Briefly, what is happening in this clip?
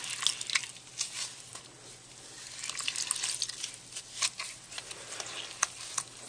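Soaked green floral foam crushed and squeezed by hand into a wet mush: a dense run of small wet crackles and pops that comes in waves as the hands grip and knead.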